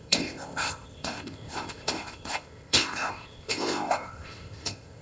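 A metal spatula scraping and clinking against a metal kadai while stirring thick tomato chutney, in irregular strokes.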